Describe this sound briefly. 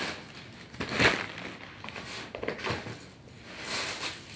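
Thin plastic shopping bags rustling and crinkling in irregular bursts as they are handled.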